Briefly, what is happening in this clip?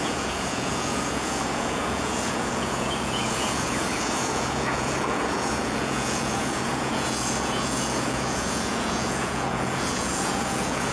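A boat's engine droning steadily, a low hum with an even hiss of wind and water over it.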